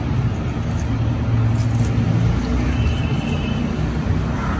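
Steady low rumble of road traffic in the background, with a faint high tone about three seconds in.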